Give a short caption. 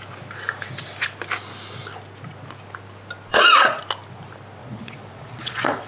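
A man coughing and retching on a mouthful of wakame seaweed salad that he can't stomach.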